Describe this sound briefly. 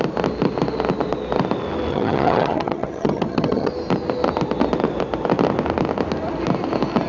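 Fireworks going off in a dense, rapid crackle of many small pops and bursts.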